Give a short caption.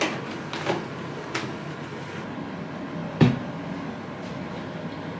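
Cloth rubbing over a stainless-steel dishwasher front, with a string of light knocks and clicks as the cloth and hand work the door.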